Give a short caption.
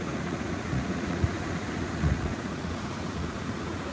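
Steady background hiss with a few faint low bumps scattered through it.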